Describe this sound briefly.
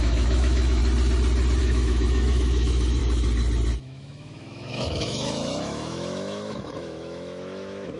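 Modified Jeep Grand Cherokee Trackhawk's supercharged 6.2-litre V8 idling and creeping at low speed with a steady deep exhaust note.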